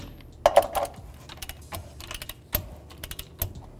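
Torque wrench ratcheting on wheel lug nuts in quick, irregular clicks, with a few louder, sharper clicks among them, as the nuts are tightened to 80 foot-pounds.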